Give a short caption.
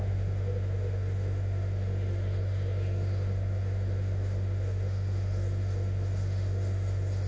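Narrowboat's diesel engine running steadily at slow cruising speed, a constant low drone.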